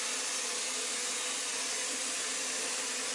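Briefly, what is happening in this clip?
Vapor blasting gun spraying a mix of compressed air, water and abrasive media onto a Honda CB350 cylinder head inside a blast cabinet to strip off its carbon. It makes a loud, steady hiss with a low hum underneath.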